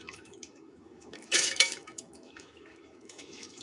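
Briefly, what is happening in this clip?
Soaked rice and lentils, wet from their soaking water, tipped into an empty steel mixer-grinder jar.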